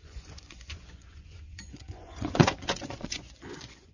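Rattling clicks and knocks of a car battery being handled and lifted out of its compartment, with a louder clatter and a dull thud about midway.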